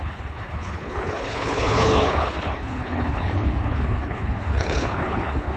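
A car engine swells up and dies away, loudest about one and a half seconds in, with its pitch falling as it fades, over a steady low rumble.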